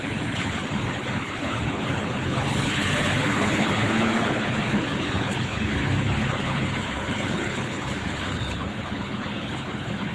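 Street traffic noise, a steady hum of passing vehicles that swells a little from about two and a half to six and a half seconds in.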